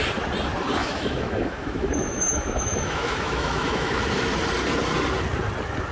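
Honda Wave 110 motorcycle's small single-cylinder four-stroke engine running at a steady cruise, heard from the rider's seat with wind buffeting the microphone.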